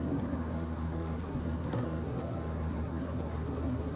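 Volkswagen 25.390 truck's diesel engine running steadily at a constant pitch, heard from inside the cab while the truck is driving.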